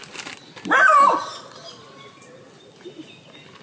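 A small dog gives one short, high-pitched whine about a second in, while her infected eye is being wiped.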